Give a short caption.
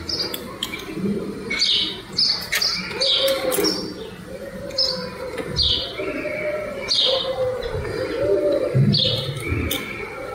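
Small birds chirping.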